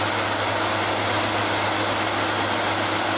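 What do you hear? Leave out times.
Steady engine drone with a constant low hum under a loud hiss, like a large machine running without a break.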